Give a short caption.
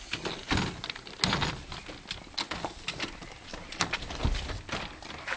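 Suitcases, including a hard-shell case, being lifted and loaded into the open boot of a car: a series of knocks and thumps.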